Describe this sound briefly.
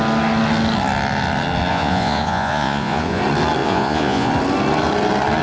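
Single-cylinder two-stroke gasoline engine (DA-85) of a giant-scale Ultimate aerobatic biplane, running continuously through its manoeuvres. Its note rises and falls with throttle changes and passes.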